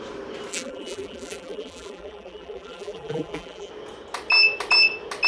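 Heat press platen clamped shut with a soft thump, then the press's controller beeps three times, short beeps about half a second apart. It is an alert that the operator can't explain.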